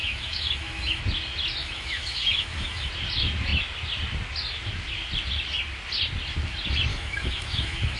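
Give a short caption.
Ospreys calling.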